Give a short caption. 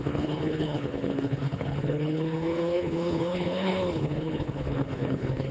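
Arctic Cat F7 snowmobile's two-stroke twin engine running under way, its pitch rising and falling again and again as the throttle is opened and eased off.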